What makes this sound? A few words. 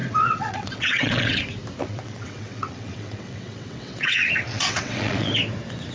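budgie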